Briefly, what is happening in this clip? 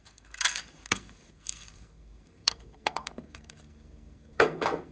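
Sharp clicks and knocks of small cosmetic containers being handled on a tabletop, a few at a time with pauses.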